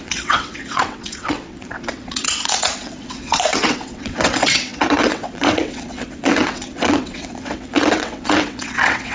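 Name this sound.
ice chewing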